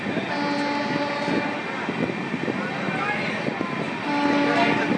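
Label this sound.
train horn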